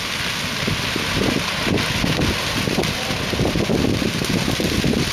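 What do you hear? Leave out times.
A wall of flames burning through dry little bluestem prairie grass in a controlled burn. It gives a steady crackling hiss over a low rumble.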